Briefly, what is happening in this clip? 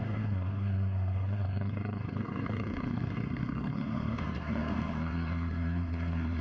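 Yamaha WR250R dual-sport motorcycle's single-cylinder four-stroke engine running under way on a dirt road, its note falling and climbing several times as the throttle and speed change, over a steady rush of wind and road noise.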